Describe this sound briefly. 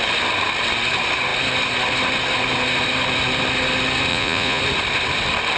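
Open 500cc micro sprint car's engine running at racing speed, heard from the cockpit, with a steady loud rush of wind noise.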